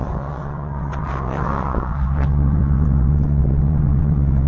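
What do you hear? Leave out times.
Emergency vehicle siren wailing, its pitch gliding up and down.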